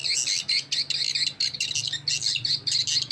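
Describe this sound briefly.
Recorded swiftlet call sound (SP) played through square horn tweeters from a dual MP3 player amplifier: a dense, continuous stream of short, high-pitched chirps.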